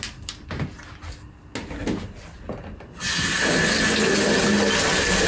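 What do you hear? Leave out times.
A few light knocks and rustles as strawberries are put into a plastic colander.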